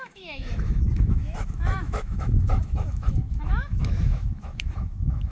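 A dog panting, over a steady low rumble, with a few short voiced sounds.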